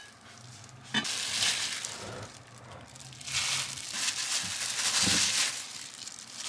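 Crinkling and rustling of a thin plastic wrapper being handled, in two long stretches, with a brief soft knock in between.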